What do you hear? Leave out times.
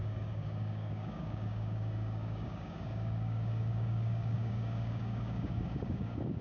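John Deere 2120 tractor's 3.6-litre four-cylinder diesel engine running at a steady speed as the tractor drives slowly across a lot.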